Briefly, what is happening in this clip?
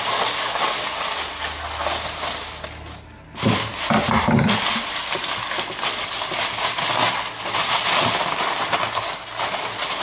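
Aluminium kitchen foil crinkling and crackling as it is pulled off the roll, cut with scissors and crimped around a baking tray's edges.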